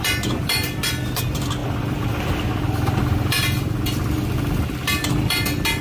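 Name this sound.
spatula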